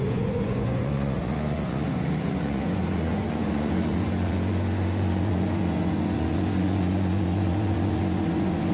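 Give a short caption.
Zero-turn mower's engine throttled up.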